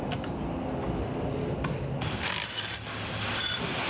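Light handling clatter, then from about two seconds in a cordless power tool running steadily with a high whir as it drives a bolt on the engine bracket.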